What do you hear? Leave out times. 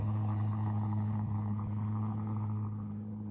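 Chevrolet Corvette Z06's naturally aspirated flat-plane-crank V8 starting up.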